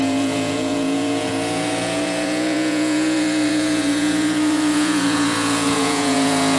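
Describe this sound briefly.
Pulling pickup trucks' engines running at high, steady revs under full load while dragging a weight-transfer sled down the pulling track.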